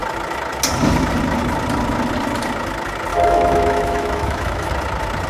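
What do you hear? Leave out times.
Heavy machine's engine running steadily at idle, dubbed as the sound of a toy wheel loader.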